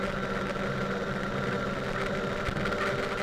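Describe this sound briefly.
Two-stroke 50cc Bidalot G2RR moped engine on a Giannelli Sport expansion exhaust at full throttle.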